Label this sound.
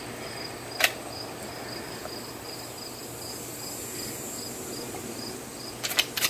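insect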